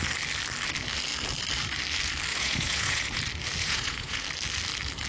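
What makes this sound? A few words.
noise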